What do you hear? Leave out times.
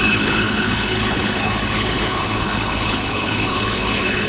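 International 986 tractor running a Gehl 2412 mower-conditioner cutting hay: a steady engine drone with a higher whine over it.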